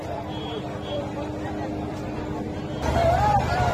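Crowd chatter over the steady low running of a motor vehicle's engine. About three seconds in the sound jumps louder, with nearer voices over the engine.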